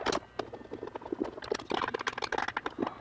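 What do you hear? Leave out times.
A 2.5 mm hex T-handle wrench backing small screws out of an electric unicycle's plastic inner shell, with irregular clicks, ticks and short scrapes of metal on plastic as the screws come loose and are handled.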